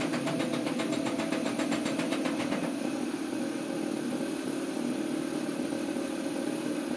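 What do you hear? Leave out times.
Small piston air compressor running.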